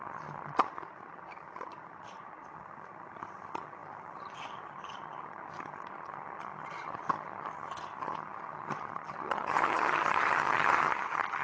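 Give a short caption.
Tennis balls struck by rackets, sharp single pops scattered through, over steady background noise.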